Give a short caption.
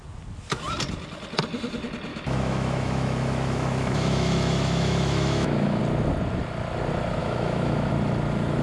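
Small Suzuki tiller outboard motor on a jon boat.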